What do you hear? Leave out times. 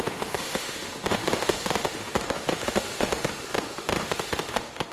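Fireworks going off in a dense barrage.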